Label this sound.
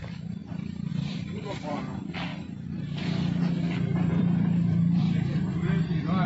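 engine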